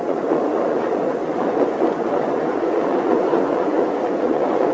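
A moving train's steady running noise.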